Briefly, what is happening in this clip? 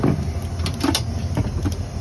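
Boat engine running steadily at low revs, a continuous low drone, with a few short knocks and brief sounds on top.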